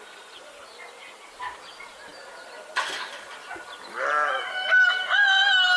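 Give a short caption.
Farmyard animal calls: a rooster crowing.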